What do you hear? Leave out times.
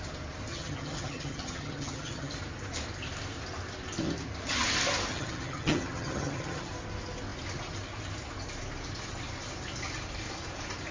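A kitchen tap running water into a stainless steel bowl in a sink as peeled onions are rinsed, with a few knocks and clanks of the metal bowl.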